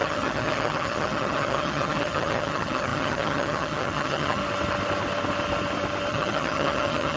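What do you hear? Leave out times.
A boat engine running steadily with an even hum.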